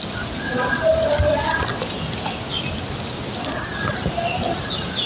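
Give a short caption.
Silkworms chewing mulberry leaves: a very faint, scattered crackle of tiny ticks, like light rain, at near-silence level.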